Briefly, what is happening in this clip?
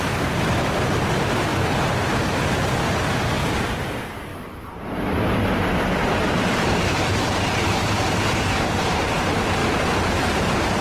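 Tohoku Shinkansen trains passing through a station at high speed, a loud, steady rush of air and wheel noise.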